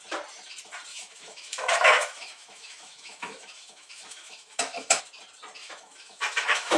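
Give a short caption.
Brass wheels and arbors of a Gustav Becker tall clock movement clinking and scraping against the brass plate as the movement is put together by hand. The sound is a run of light scattered clicks and taps, with a few louder handling clatters.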